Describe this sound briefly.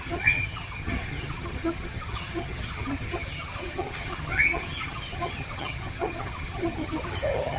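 Captive fowl clucking: a steady run of short soft clucks.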